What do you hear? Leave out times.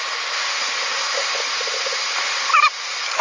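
Hot air rework gun blowing steadily, heating a capacitor's solder joint on the logic board that would not flow.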